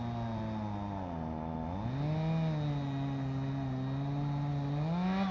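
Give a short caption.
Gasoline chainsaw cutting through a wooden utility pole lying on the ground, its engine revving up and dropping back several times.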